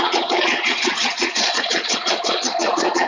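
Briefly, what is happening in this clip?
Fly cutter on a Lucas horizontal boring mill taking an interrupted cut across the steel end plate of a column.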